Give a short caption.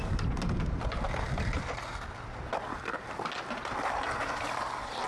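Skateboard wheels rolling on a concrete skatepark bowl, with many sharp clacks from the board and trucks.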